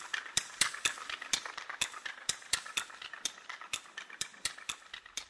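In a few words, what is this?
clicking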